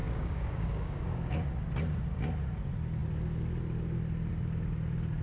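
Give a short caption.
Yamaha XJ6N's inline-four engine running steadily under way, mixed with wind and road noise on the rider's microphone.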